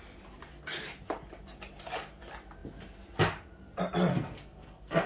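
Rummaging through a cardboard box of hardware for finish nails: a series of short knocks, rustles and clatters as things in the box are moved about.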